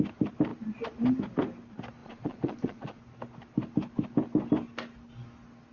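A dry sponge dabbed quickly over wet paint on a stretched canvas to blend it: a run of soft taps, about four or five a second, that stops shortly before the end.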